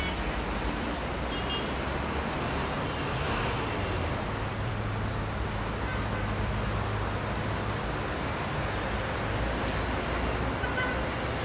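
Steady city traffic noise with a low hum underneath.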